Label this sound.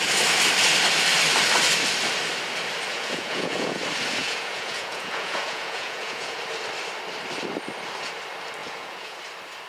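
freight train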